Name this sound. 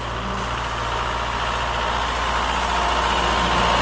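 tractor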